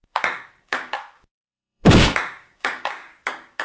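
Ping-pong ball ticking against paddles and table in a rally, three sharp clicks at first. About two seconds in comes a much louder, fuller crash, then a quicker run of about five more ticks.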